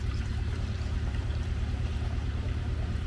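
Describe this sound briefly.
Water-diluted penetrating primer poured from a plastic bucket into the tank of a Huter battery backpack sprayer, over a steady low mechanical hum.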